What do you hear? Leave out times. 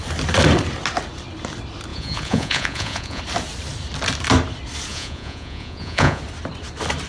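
Cardboard boxes being opened and handled: tape torn, flaps pulled back and rustled, with about nine sharp knocks and thuds scattered through.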